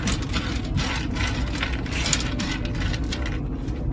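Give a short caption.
Peanuts and fox nuts (phool makhana) dry-roasting in a nonstick frying pan, stirred with a silicone spatula.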